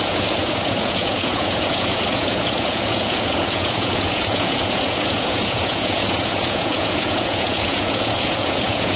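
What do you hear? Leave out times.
Steady rushing of flowing stream water.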